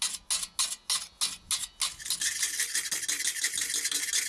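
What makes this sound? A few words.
hand tool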